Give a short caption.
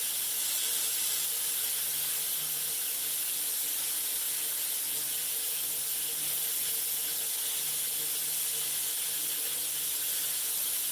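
CNC plasma cutter's arc cutting through metal pipe.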